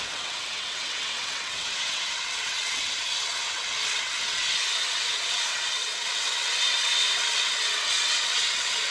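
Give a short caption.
Airbus A380's four turbofan engines at taxi thrust: a steady hissing whine with several held tones, growing gradually louder as the aircraft rolls past.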